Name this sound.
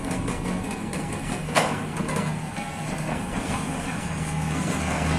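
machinery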